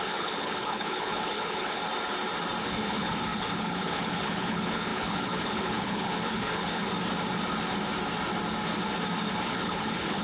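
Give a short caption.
Running noise of a train hauled by a GWR 56xx class steam tank engine, heard from a carriage window: steady rumble and rush of wheels on rail.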